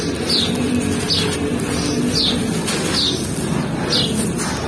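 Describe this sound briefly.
Hands crumbling dry blocks of sand and gritty red dirt: irregular gritty crunching, with grains and small gravel pouring onto sandy ground.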